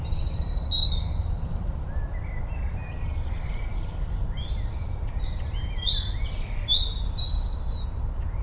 Rue des Agneaux, Orgerus, France - Robin singing - end of the day - third weeks of spring
I was on a quiet street, I was locking for a zone where I can heard differents bird's sound at the end of this sunny day.